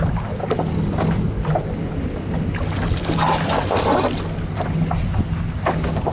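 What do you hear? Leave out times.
Water splashing around a paddleboard as a hooked snook is fought.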